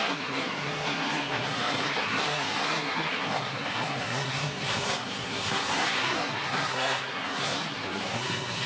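Monster truck's supercharged V8 engine running hard under heavy throttle, its pitch held high at first and then rising and falling in quick swoops in the second half.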